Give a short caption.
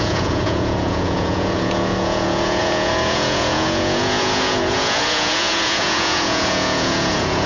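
Dirt late model race car's V8 engine at racing speed, heard on board.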